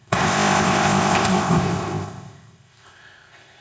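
Countertop jug blender switched on, blending a thick fruit smoothie at full speed for about two seconds, then winding down as it is switched off, the smoothie done.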